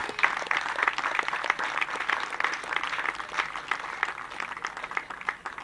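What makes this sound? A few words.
applause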